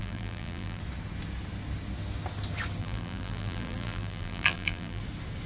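Gas grill's rear rotisserie burner running with a faint, steady hiss, and a couple of short clicks near the end.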